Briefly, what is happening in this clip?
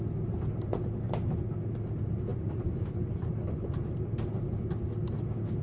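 Front-loading washing machines tumbling a wash load: a steady low motor hum and drum rumble, with occasional short swishes and clicks as the wet laundry turns in the drums.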